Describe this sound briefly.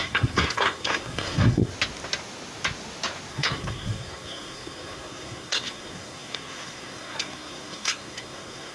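Lumps of burning charcoal being raked and pushed about with a poker in a steel barbecue grill.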